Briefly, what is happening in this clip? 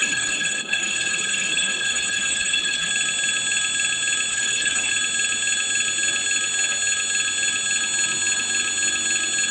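Railway level-crossing warning bell ringing rapidly and steadily, the signal that the crossing is closed while its red lights flash.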